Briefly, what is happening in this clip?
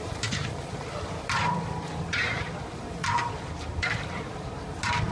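Oil sizzling in a large metal wok as sliced balls deep-fry.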